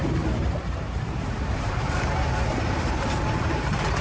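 Longtail boat engine running steadily, a low drone that gets louder near the end.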